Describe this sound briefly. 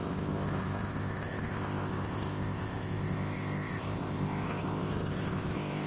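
Flathead racing kart engine running steadily, a single-cylinder side-valve four-stroke.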